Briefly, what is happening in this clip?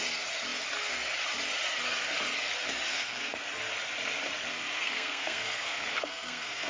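Beef on the bone browning in olive oil with garlic and onion in a stainless steel pot, sizzling steadily as a wooden spoon stirs it, with a few sharp clicks of the spoon against the pot.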